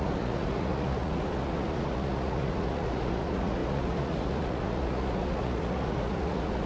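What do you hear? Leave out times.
Steady rush of a waterfall pouring over and around a hanging turbine.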